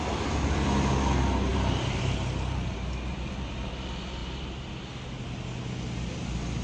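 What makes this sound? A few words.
truck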